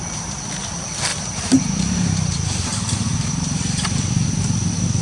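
A steady high-pitched insect drone over a low rumble that grows louder about one and a half seconds in, with two sharp clicks just before.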